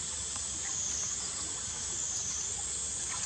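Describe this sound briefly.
Steady high-pitched insect chorus.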